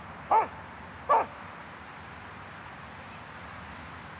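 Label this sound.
dog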